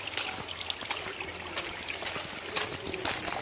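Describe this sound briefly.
Water from a leaking mains supply pipe running and trickling over stone steps and paving.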